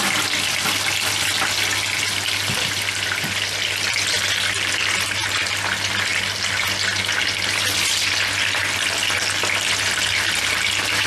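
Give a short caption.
Chicken seekh kebabs on metal skewers shallow-frying in hot oil in a frying pan over medium heat: a steady crackling sizzle and spatter.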